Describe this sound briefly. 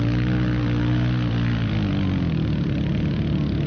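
Racing quad (ATV) engines revving, their pitch rising and falling again and again as the riders accelerate and back off.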